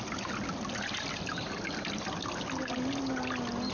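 Water trickling and splashing steadily as it pours into a bath pool, with many small droplet splashes. A short steady-pitched tone sounds briefly about three quarters of the way through.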